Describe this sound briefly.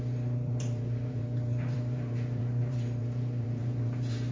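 Bundt cake pan being set on the rack of an open wall oven.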